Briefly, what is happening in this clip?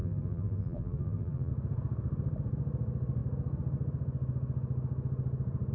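Dominar 400 UG motorcycle's single-cylinder engine through its stock exhaust, heard from the rider's seat while riding at a fairly steady, moderate speed; the engine note holds even with only small rises and falls in revs.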